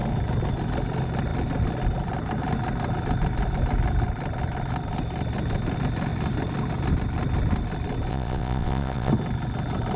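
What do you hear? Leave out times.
Mercury 9.9 hp outboard motor idling steadily with an even hum and a thin high whine.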